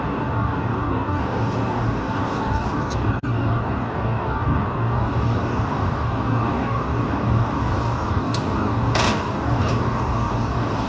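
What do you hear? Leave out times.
Steady roar of a glassworks furnace and its blowers.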